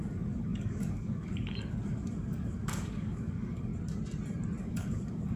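A steady low machinery hum, with a few faint sharp ticks as hands handle a monofilament fishing line.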